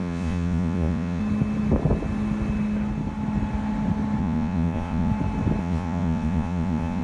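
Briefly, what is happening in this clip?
Mobile crane's diesel engine running steadily with a constant low hum while it holds and swings a suspended railway carriage.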